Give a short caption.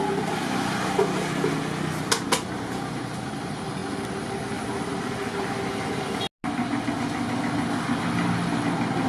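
Road traffic engines: a two-wheel walking tractor pulling a loaded wooden trailer runs past with a steady engine hum.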